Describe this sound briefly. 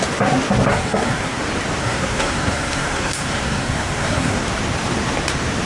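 Wood fire crackling in a stove made from stacked steel wheel rims: a steady hiss with scattered sharp pops.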